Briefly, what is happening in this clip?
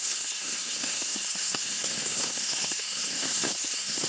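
Electric angle grinder running with its disc pressed against a wooden knife handle, grinding the wood to shape.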